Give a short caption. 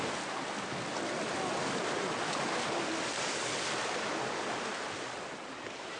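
Small waves breaking and washing up a pebble beach, with wind on the microphone.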